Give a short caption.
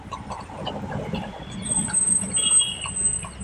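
Outdoor street ambience.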